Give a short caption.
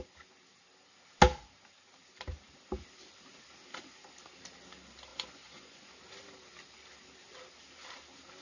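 Axe chopping into a log to hollow it into a wooden trough.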